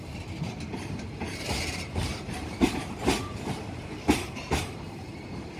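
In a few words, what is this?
freight train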